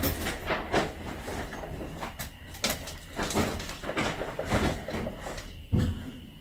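A beagle and a tabby cat tussling on a fabric shopping trolley: irregular rustles, taps and knocks of paws and bodies against the bag and its frame, with a louder low thump about five and a half seconds in.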